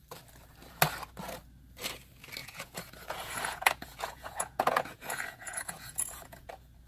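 Hands rummaging through plastic blister packs of metal miniatures inside a cardboard box: a steady run of light clicks, taps and scrapes.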